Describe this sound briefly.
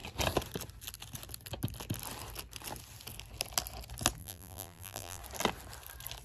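A plastic DVD case being handled and turned over: faint crinkling of plastic with scattered light clicks and taps.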